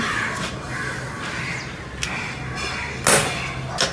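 Sharp snap about three seconds in, and a smaller click just under a second later, as the cable lug of the final connection meets a terminal on a bank of lead-acid batteries. A small spark at this last connection is normal. Under it runs a faint steady hum.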